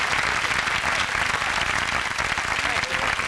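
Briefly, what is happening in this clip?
Studio audience applauding steadily, with a few voices faintly audible through the clapping.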